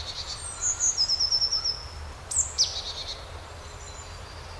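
Birds singing: a quick run of about six short high notes, then a couple of downward-sweeping whistles, over a faint low steady rumble.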